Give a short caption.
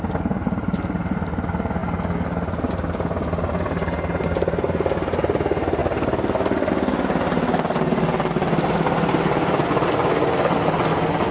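UH-60M Black Hawk helicopter running close by, its twin turboshaft engines and rotor giving a loud, steady whine and fast blade thrum.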